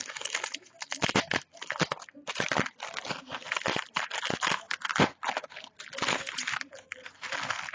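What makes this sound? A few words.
foil wrapper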